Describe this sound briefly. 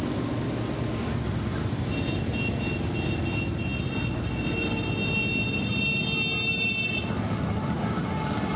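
A procession of motorcycles rumbling past.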